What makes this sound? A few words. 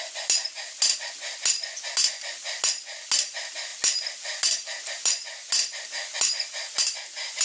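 model hammer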